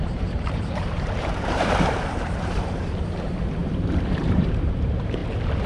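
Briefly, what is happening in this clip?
Wind buffeting the microphone over water washing at the shore.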